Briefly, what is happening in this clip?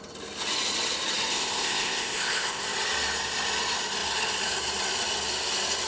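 WEN 3959 9-inch benchtop bandsaw running.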